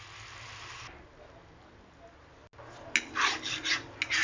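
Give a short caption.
Sugar syrup boiling in a nonstick frying pan as it cooks toward caramel, a low steady bubbling.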